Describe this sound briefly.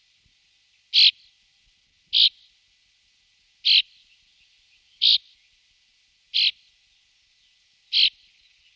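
Brambling calling.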